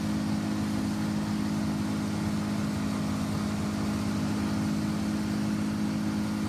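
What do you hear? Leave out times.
Towed wood chipper's engine running at a steady constant speed with no load, a loud, even hum with steady overtones and no branches being fed through.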